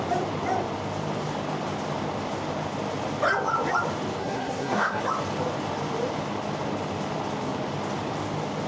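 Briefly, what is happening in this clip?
Shelter dogs barking and yelping in scattered short bursts, a few calls at a time, over a steady background hum.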